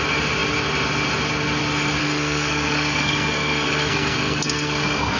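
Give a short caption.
CNC lathe machining brass bar stock: spindle and cutting run steadily.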